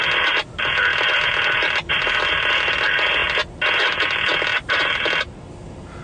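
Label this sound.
scanner radio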